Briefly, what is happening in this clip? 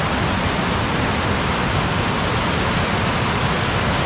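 Rushing water: a loud, even rush that holds steady throughout.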